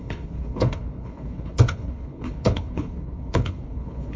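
Keys of a desktop calculator being pressed one by one: five sharp plastic clicks about a second apart, with fainter taps between them.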